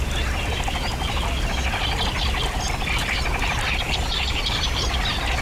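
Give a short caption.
Wetland ambience: a steady chorus of frogs calling, with many short bird chirps over it.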